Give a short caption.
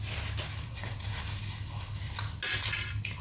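Close-up chewing of spicy instant noodles and fried egg, with scattered small clicks and a few louder sharp knocks.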